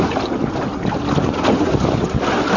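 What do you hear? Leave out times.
Wind buffeting the microphone over choppy sea water.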